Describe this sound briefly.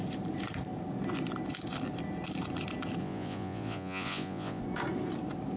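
Irregular small clicks and crackles of tape being peeled and worked off a foam popper body by hand, over a faint steady hum.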